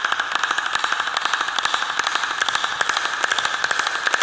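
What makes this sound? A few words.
hand clapping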